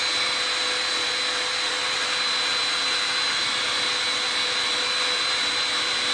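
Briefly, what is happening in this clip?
Cordless drill spinning a rubber eraser wheel at a steady speed against a truck's painted body panel, with a steady motor whine, as the wheel rubs the RAM lettering off the paint.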